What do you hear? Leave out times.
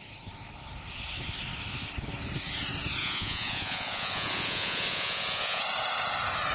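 Small jet turbine on a 50%-scale Fox aerobatic glider model, a loud rushing jet noise with a high whine that swells and fades as the model makes two low passes.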